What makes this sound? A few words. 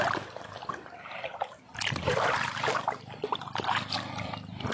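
wading water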